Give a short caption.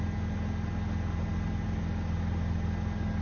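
Helicopter in flight: the loud, steady drone of its engine and rotor, with a few thin, steady whining tones above it.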